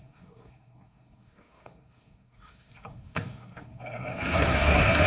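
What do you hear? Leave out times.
Portable bandsaw cutting through a truck's exhaust pipe to take the tips off. After a few faint clicks.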